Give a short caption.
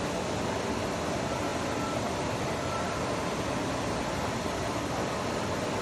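Large machine tool with a swivelling milling head running: a steady, unchanging whooshing noise with a faint hum in it.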